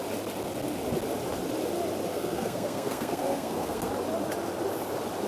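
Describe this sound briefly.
Steady rush of a shallow, fast-flowing river, with people wading through it on foot.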